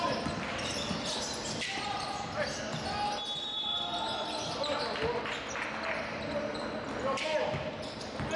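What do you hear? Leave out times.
A basketball dribbled and bouncing on a hardwood gym floor during live play, with indistinct players' voices echoing in the large hall.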